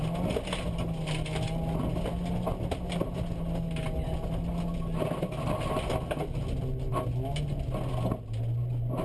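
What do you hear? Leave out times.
Opel Astra GSi rally car's engine running hard, heard from inside the stripped cabin, with gravel rattling under the car.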